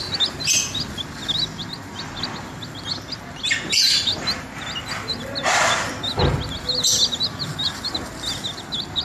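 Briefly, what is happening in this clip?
Baby chicks peeping: strings of short, high chirps throughout.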